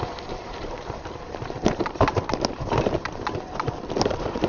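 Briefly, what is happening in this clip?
Bicycle riding over a rough gravel track.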